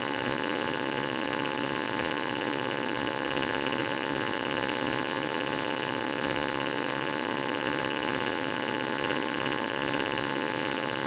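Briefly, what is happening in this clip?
Film projector running: a steady mechanical whirr with a fixed hum of several tones.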